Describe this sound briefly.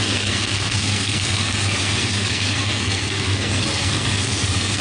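Sliced potatoes, mushrooms and onions sizzling and crackling in hot oil in a frying pan while being stirred and turned with a spatula.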